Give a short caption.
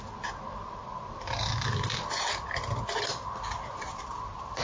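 Scissors snipping black cardstock, cutting small triangular notches into its edge: faint, irregular snips with pauses between them.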